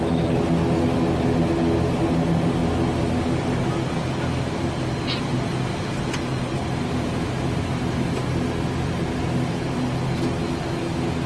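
The ATR 72-600's twin turboprop engines and propellers, heard from the cockpit as a steady drone with several steady tones, while the aircraft slows on the runway after landing. The drone eases slightly about halfway through.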